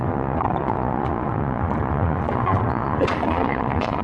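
Frontón rally: rackets striking the ball and the ball smacking off the court wall. Several sharp cracks come at uneven intervals through the rally.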